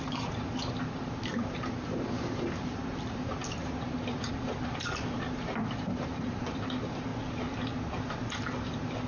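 Close-miked wet chewing of a mouthful of cheese-sauce-covered, hot-Cheetos-crusted turkey leg: scattered smacks and clicks, with one louder smack about five and a half seconds in. A faint steady hum sits underneath.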